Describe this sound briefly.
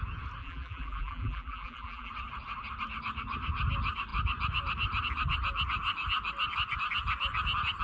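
A chorus of many frogs croaking in a rice paddy newly flooded for rice planting.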